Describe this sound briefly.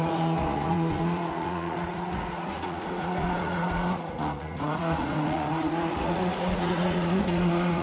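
Lifted Toyota pickup doing donuts: the engine held high in the revs while the tires spin and slide on the dusty pavement.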